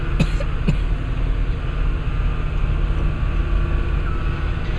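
Engine of a rail-mounted tie-handling crane running with a steady low hum, with two short sharp knocks in the first second.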